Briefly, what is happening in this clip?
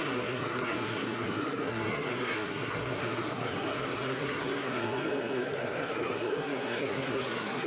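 Dirt late model race cars' V8 engines running at racing speed around a dirt oval, a steady, loud engine noise with no let-up.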